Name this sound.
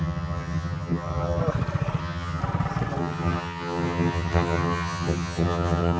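motorcycle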